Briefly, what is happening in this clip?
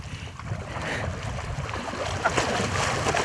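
A person wading fast through shallow lake water, feet splashing with each stride, with wind buffeting the microphone.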